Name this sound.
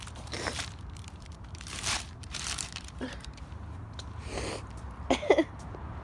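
breathing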